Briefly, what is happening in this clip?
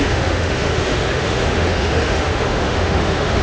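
Sea waves breaking and washing over rocks along the shore.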